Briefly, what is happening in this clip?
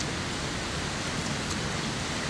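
Steady gritty noise of spices being ground by hand on an ammi stone grinding slab.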